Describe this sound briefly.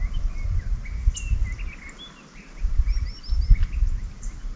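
Wild birds chirping and calling, with short rapid chirps and one clear falling whistle.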